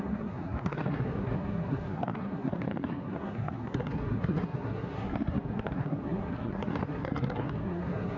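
Aerial fireworks shells bursting in quick succession, a dense, unbroken run of sharp bangs and crackles over low rumble.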